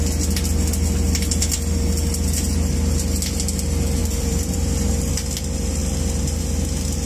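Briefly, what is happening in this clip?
Mechanized orbital MIG welding carriage running a weld around a steel pipe: faint crackle of the welding arc over a steady low machine hum, which is the loudest sound.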